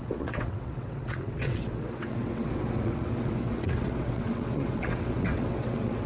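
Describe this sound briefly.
Steady, high-pitched insect trill over a low hum, broken by a few short knocks.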